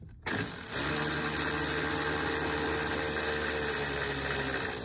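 Cordless power tool running steadily with a 10 mm deep socket, spinning the inboard nut off a clutch-cover stud; it starts about half a second in with a steady whirr.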